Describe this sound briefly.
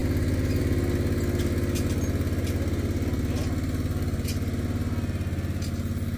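An engine running steadily at an even pitch, with scattered light clicks.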